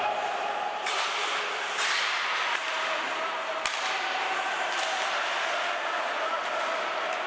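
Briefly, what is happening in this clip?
Ice hockey rink sounds: shouting voices echo over the ice, with scattered clacks and knocks of sticks, puck and boards.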